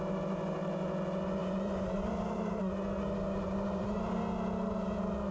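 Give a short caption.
Wizard FPV racing quadcopter's brushless motors and propellers whining loudly in flight, picked up by the camera riding on the quad. The pitch holds steady but wavers up and down as the throttle changes.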